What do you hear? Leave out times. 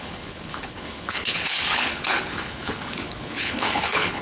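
Packaging of a phone's retail box being handled.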